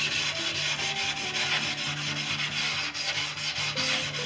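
Sanding block rubbing along the edge of a wooden tailplane frame, a steady rasp of abrasive paper on wood. The edges of the horizontal stabilizer and elevator are being rounded so the fabric covering won't have to wrap a sharp corner.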